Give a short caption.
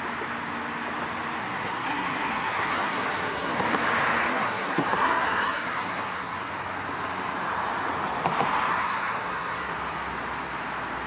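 Twin-engine widebody jet airliner on final approach.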